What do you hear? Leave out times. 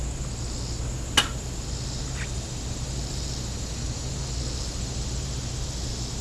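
Steady high chirring of insects in summer vegetation over a low background hum.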